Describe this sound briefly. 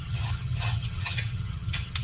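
Chef's knife crunching through the crisp, crackling skin of deep-fried pork belly (lechon kawali): a string of sharp crunches.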